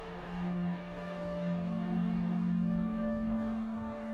Soundscapes > Indoors
Space Drone Reverbereting - Biennale Exhibition Venice 2025
The sound of a violin transformed into a reverbereting drone Sound recorded while visiting Biennale Exhibition in Venice in 2025 Audio Recorder: Zoom H1essential
reverb, museum, exhibition